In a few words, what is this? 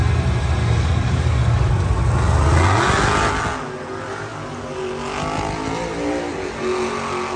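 monster truck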